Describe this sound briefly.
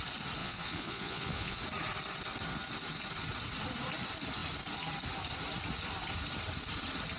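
Water gushing and splashing steadily as it pours off the lid of a gas grill and streams down over its control panel.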